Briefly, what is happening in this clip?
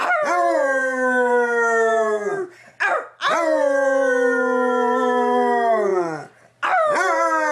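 Basset hound howling.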